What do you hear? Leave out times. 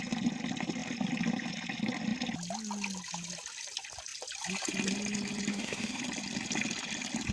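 Running water of a stream: a steady rushing, its tone changing abruptly several times.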